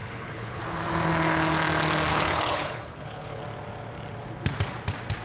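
A modified car passing at speed, its engine and exhaust note building to a peak about one and a half seconds in and then fading. In the last couple of seconds comes a quick, uneven run of sharp cracks.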